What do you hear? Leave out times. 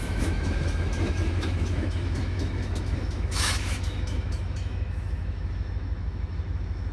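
CP Rail SD40-2 diesel locomotive's air horn sounding three blasts.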